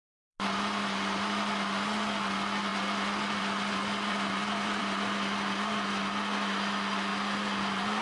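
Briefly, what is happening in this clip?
Philips countertop blender running at a steady speed, blending dried chillies, garlic and belacan into a smooth red chilli paste.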